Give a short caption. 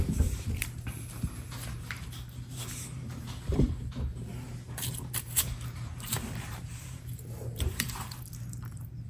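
A spoon stirring and mashing moist dog food in a stainless steel bowl, with irregular clinks and scrapes of the spoon against the metal, over a steady low hum.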